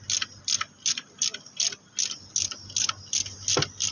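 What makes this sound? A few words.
ratchet wrench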